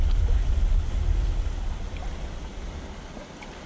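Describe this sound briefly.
Wind rumbling on the microphone, with a large golden dorado splashing and thrashing at the surface several times.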